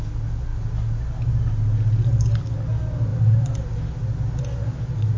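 Steady low electrical hum in the recording, with a few faint clicks of a computer mouse and keyboard as a drawing command is picked.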